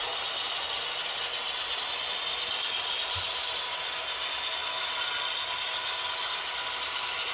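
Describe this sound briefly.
Model train running: the steady mechanical whir and clatter of a model diesel locomotive's geared drive and a string of coal hoppers rolling over the track.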